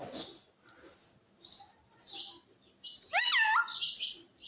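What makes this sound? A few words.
parakeet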